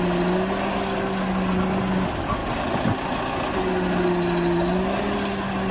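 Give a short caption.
Crawler bulldozer's diesel engine working under load as it pushes brick rubble.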